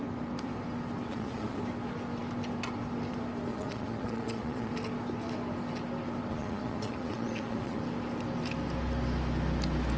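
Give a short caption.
Eating sounds from instant noodles eaten by hand: small wet clicks and smacks of chewing throughout, over a steady hum.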